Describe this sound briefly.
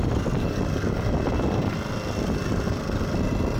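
A fishing boat's engine running steadily, mixed with wind on the microphone and waves splashing against the hull, with a few short louder sounds over it.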